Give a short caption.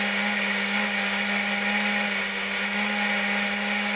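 Porter-Cable bench grinder running at steady speed with a steady high whine, while a metal part of the grill frame is buffed with rouge on its polishing wheel.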